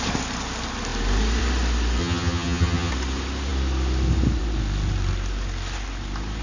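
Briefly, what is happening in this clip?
Honda Civic Si coupe driving past, tyres hissing on the road as it comes close.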